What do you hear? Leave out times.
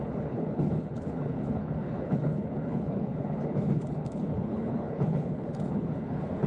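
Inside a KiHa 40 diesel railcar under way.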